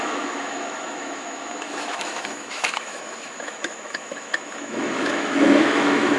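2004 Mercury Marauder's 4.6-litre DOHC V8 heard from inside the cabin, settling back to idle from a rev and then blipped once about four and a half seconds in to roughly 2,000 rpm before easing off again. A few light clicks come between about two and a half and four seconds in.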